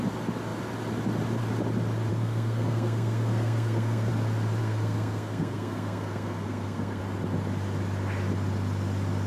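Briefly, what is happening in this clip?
Chevrolet Corvair's air-cooled flat-six engine running steadily at cruising speed, a constant low drone over wind and road noise.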